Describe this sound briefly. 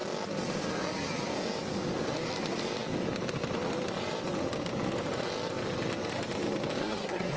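Several classic racing motorcycle engines running together and being revved, their overlapping revs rising and falling.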